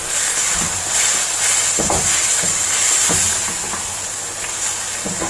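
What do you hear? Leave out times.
Minced beef sizzling as it fries in a nonstick wok, stirred with a wooden spatula that scrapes and knocks against the pan at irregular intervals.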